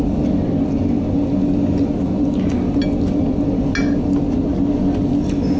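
A steady low hum, with a few light clicks about two and a half seconds in and one sharp clink of a metal fork against a china plate about three and a half seconds in.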